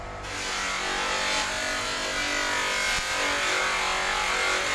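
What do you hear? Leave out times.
Electric bench buffing motor running with a cloth buffing wheel, while a clear plastic Toyota Corolla GLI headlight lens is pressed against the spinning wheel: a rubbing hiss over the motor's steady hum.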